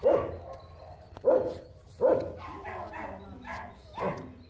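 A dog barking in short single barks, about five of them spaced roughly a second apart.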